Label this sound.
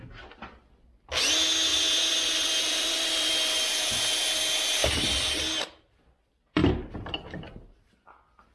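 drill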